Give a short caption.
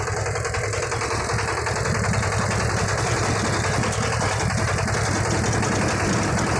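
Walk-behind two-wheel tractor's engine running steadily under load while its rotary tiller, fitted with straight toothed blades, chops weeds into the soil.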